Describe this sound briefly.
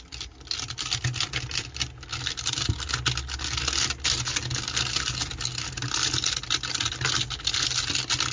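Plastic parts of a Tobot transforming car-robot toy clicking and clacking as they are twisted, folded and snapped from car into robot form: a dense, irregular run of small clicks.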